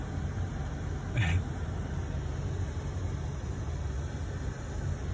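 Car idling, a steady low rumble heard from inside the cabin, with a short throat noise from a person about one and a half seconds in.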